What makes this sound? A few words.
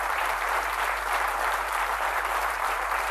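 applause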